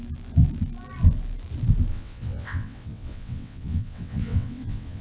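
Footsteps on a stage platform: a run of low, muffled thuds roughly every half second.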